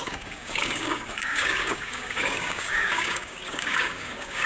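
A cow being milked by hand: short squirts of milk hitting a steel bucket, in a steady rhythm of about two to three a second.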